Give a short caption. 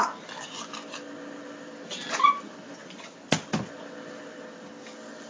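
French bulldog barking in short bursts.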